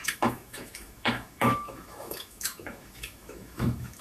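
A spoon clinking and scraping against a ceramic bowl while black-bean-sauce noodles are mixed, making a handful of irregular short clicks and knocks, one of them ringing briefly.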